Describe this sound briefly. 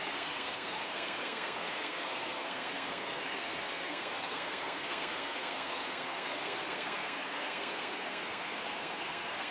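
Torrential rain pouring down in a steady, unbroken downpour.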